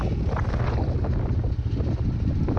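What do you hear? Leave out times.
Strong wind buffeting the microphone.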